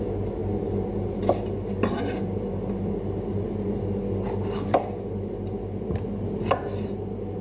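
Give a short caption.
Kitchen knife slicing bell peppers on a wooden cutting board: scattered knocks of the blade on the board.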